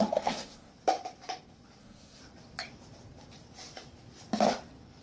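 A few light knocks and clacks of plastic slime containers being moved and set down on a tabletop, spaced out by a second or so, the loudest about four and a half seconds in.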